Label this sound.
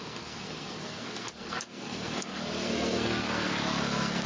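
vehicle engine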